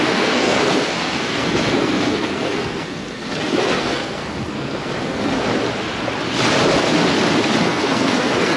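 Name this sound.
ocean waves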